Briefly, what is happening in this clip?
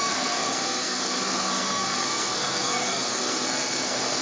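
Rhino 500 band sawmill cutting through a log: its motor drones steadily as the band blade runs through the wood.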